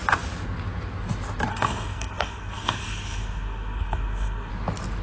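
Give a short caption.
A cat's paws and a feathered wand toy tapping and scraping on a corrugated-cardboard scratcher: scattered light clicks.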